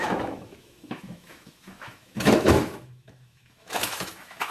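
Refrigerator door being opened and items inside moved about: a few short sliding and knocking noises, the loudest about halfway through.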